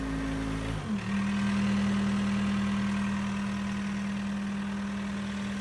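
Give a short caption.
John Deere 317G compact track loader's turbocharged diesel engine running steadily at idle.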